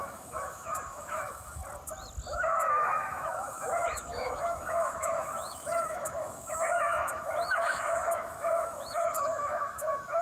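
A pack of beagles baying in chorus, many overlapping voices in full cry as they drive a rabbit through thick cover, with short lulls about two and a half and six and a half seconds in.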